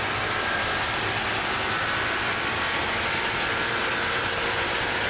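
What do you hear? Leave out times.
Audi R8 race car's engine heard on board at speed, its pitch climbing through each gear and dropping back at every upshift, over heavy wind and tyre noise.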